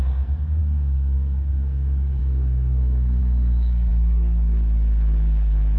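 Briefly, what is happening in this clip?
Heavy Hino dump trucks' diesel engines running as they drive past on a dirt hauling road.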